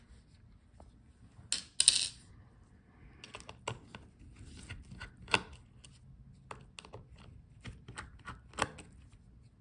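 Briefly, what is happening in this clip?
Small clicks, taps and scrapes of a screwdriver and tiny screws against the metal frame of a laptop as its hinge screws are taken out.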